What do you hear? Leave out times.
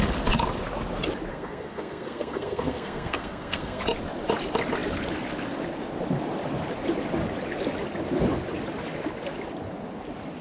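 Seawater lapping and sloshing among concrete breakwater tetrapods, with a few knocks and sharp clicks.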